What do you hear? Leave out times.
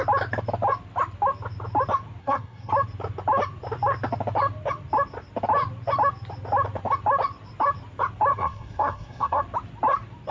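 White-breasted waterhen calls.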